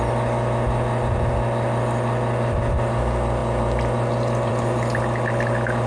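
Lelit espresso machine's pump running with a steady hum while an espresso shot is extracted, the pump restarted after a long pre-infusion soak. The sound cuts out briefly near the end.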